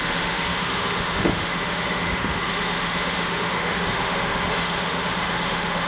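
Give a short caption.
Heavy machinery running with a steady hum, while a post-tensioning jack works on a concrete beam.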